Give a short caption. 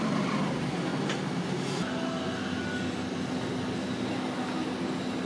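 Steady mechanical running of a melting furnace's blower and burner, a continuous drone with a low hum that shifts slightly in pitch.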